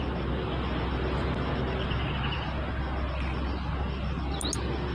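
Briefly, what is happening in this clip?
Steady outdoor background noise with a few short, faint bird chirps.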